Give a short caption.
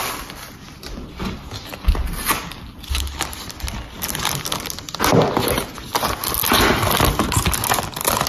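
A paper mailer envelope being torn open and a print in a clear plastic sleeve being pulled out.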